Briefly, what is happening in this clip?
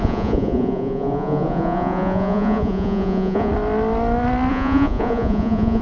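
Kawasaki ZX-10R's inline-four engine revving through the gears while under way, its pitch climbing steadily and dropping back sharply at each gear change, several times over. Wind rushes steadily underneath.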